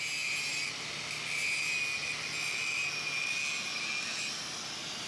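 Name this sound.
industrial machinery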